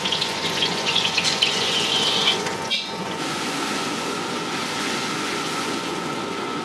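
Water running steadily from a tap, with a brief break about two and a half seconds in.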